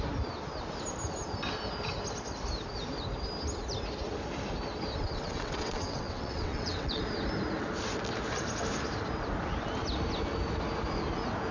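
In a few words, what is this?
bird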